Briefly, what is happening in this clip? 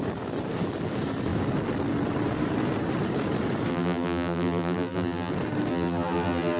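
Kawasaki Ninja 400's parallel-twin engine running at speed, heard under heavy wind noise on the microphone.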